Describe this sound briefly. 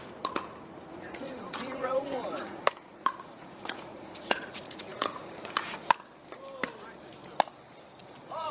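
Pickleball paddles striking a plastic pickleball during rallies: a run of sharp pops at an irregular pace, some louder and nearer, others fainter.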